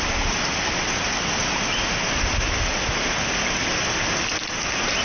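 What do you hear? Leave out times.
Steady outdoor ambience.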